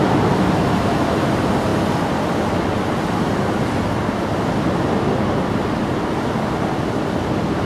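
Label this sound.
ambient noise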